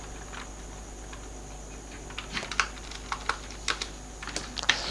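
Typing on a computer keyboard: a quiet pause, then a run of irregular keystrokes starting about halfway through.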